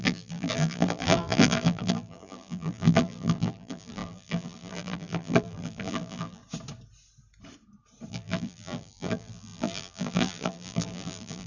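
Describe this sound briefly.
Small clicks, taps and rubbing as fingers handle and press a clear plastic housing against a metal panel, coming in bursts separated by short pauses.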